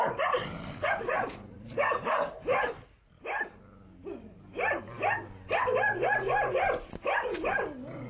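Dogs barking aggressively in quick runs of short barks, with a lull about three and a half seconds in and a fast run of barks again from about six seconds.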